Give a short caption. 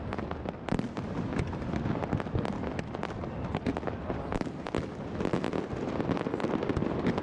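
Aerial fireworks display: shells bursting in a dense, unbroken run of bangs and crackles.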